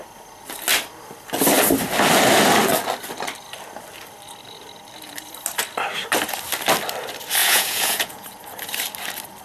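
Roll corrugated cardboard being wrapped around a coiled hose and fastened with brown packing tape: crinkling and rustling cardboard, sharp crackles, and tape being pulled and torn, the longest and loudest rip about one to three seconds in, with shorter ones later.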